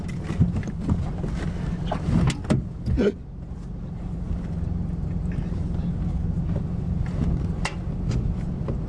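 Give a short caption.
A car's low, steady running rumble heard inside the cabin, with scattered short clicks and knocks of things being handled.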